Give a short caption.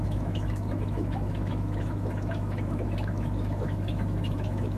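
Aquarium water dripping and trickling as many small scattered clicks over a steady low hum.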